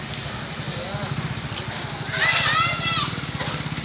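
Street ambience with children's voices. A child's high-pitched shout or call stands out about two and a half seconds in, over a steady low rumble.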